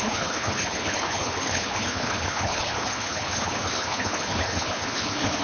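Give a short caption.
Steady rush of a shallow river and its small waterfall, with insects keeping up a continuous high-pitched drone over the water.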